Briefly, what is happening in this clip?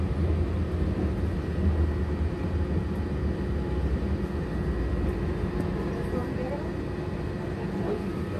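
Walt Disney World monorail running, heard from inside the car.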